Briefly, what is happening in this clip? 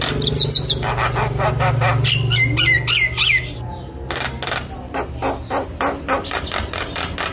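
Javan myna singing.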